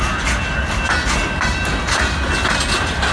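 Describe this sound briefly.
Loaded freight hopper cars rolling past close by. Steel wheels click over the rail joints on a steady low rumble, with a thin high ring held throughout.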